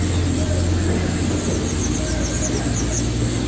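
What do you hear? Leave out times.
Outdoor field ambience: a steady low rumble.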